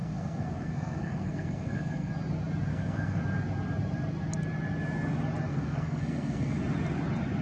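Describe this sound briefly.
Jet engines of an Airbus A320-family airliner on final approach with its gear down: a steady low rumble that slowly grows louder as the plane comes nearer.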